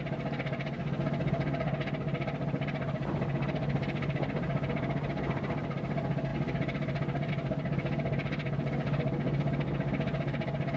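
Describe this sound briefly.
Ship's diesel engine running steadily at cruising speed: a constant low drone with a strong unchanging hum.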